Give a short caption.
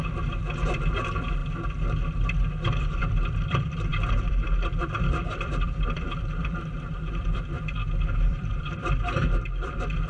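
Off-road vehicle's engine running at low speed with its tires crawling over loose rock, gravel crunching and clicking under the tread throughout, heard from outside beside the front wheel.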